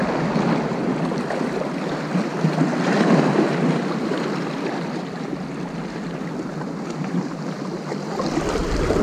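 Sea water washing at the shoreline, with wind buffeting the microphone. The water swells briefly about three and a half seconds in, and a louder rush of splashing water comes near the end.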